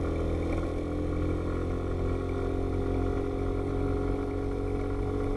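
Lance PCH 125 scooter engine running steadily at part throttle on the move, its note sagging slightly over a few seconds, over a low wind rumble.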